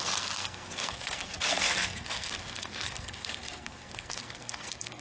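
Small clear plastic zip bags crinkling as they are handled, in irregular crackles that are loudest about two seconds in and then thin out.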